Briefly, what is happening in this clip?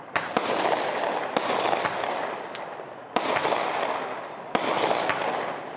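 Serenity Jr 25-shot fireworks cake firing.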